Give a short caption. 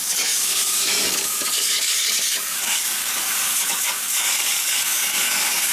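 Air carbon arc gouging on a steel truck frame rail: a loud, steady hiss of compressed air over the crackling arc as the bad weld metal and crack are blown out. This gouging prepares the fatigue-cracked rail for an open V butt weld.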